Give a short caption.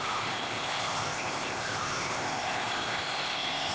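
Four 2ES5K 'Ermak' electric locomotives hauling a heavy freight train, approaching from a distance with a wavering hum.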